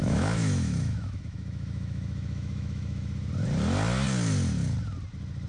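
2019 Suzuki SV650X's 645 cc 90-degree V-twin through a Yoshimura Alpha slip-on exhaust, loud, revved up and dropping back to idle. There are throttle blips about half a second in and about four seconds in, with a third rising near the end.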